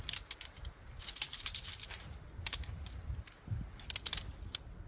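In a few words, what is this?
wind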